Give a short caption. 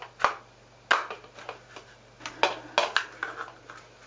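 3D-printed plastic crossbow parts being handled and fitted together: irregular clicks, taps and short scrapes as the recurve arms are pushed into the crossbow body.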